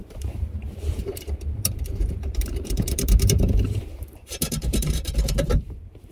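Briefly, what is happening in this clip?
Small nuts and washers being handled and threaded hand-tight onto the studs of a metal console safe's brackets: scratching and light clicks in a few short clusters.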